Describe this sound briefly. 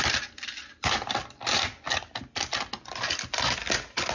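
Rapid clicking and rattling of a diecast metal toy fire truck being pushed and wiggled against a plastic playset, the wheels and body knocking on the plastic because the truck is too big to fit the station's bay.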